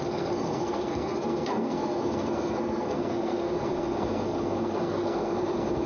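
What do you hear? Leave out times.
A heavy truck's engine running steadily at idle, with a constant hum and a low rumble, and a few faint knocks and clicks over it.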